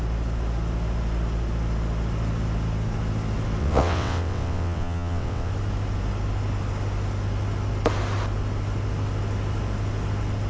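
Steady low drone of a 180-horsepower Cessna 172's engine and propeller on final approach, heard through the cockpit headset and intercom feed. Three brief radio clicks, each with a short burst of hiss, come about four seconds apart.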